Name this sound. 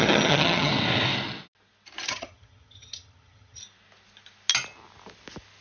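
gas torch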